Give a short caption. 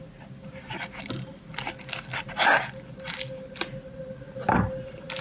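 Cardboard and plastic packaging being handled and pulled open: scattered rustling and crinkling.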